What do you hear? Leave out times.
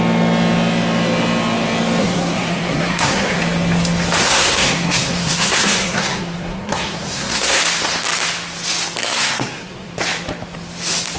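Epoch EP-560A HHO gas generator running with a steady hum of several tones.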